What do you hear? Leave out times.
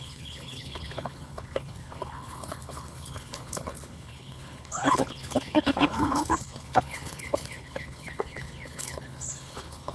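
Chickens calling in four short bursts while feeding.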